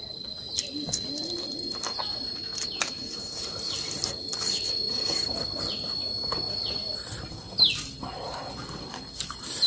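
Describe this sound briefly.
Close-up eating sounds: wet chewing and lip-smacking with many short clicks, and fingers working rice on a steel plate.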